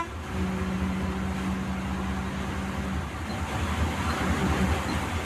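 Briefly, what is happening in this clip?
Bus horn honking in loud blasts.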